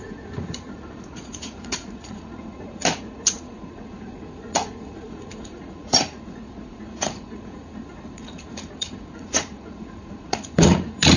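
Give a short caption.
Metal hand tools clicking and knocking against a pressure washer's cast pump head and the workbench as the pump is taken apart: a dozen or so irregular sharp clicks and clacks.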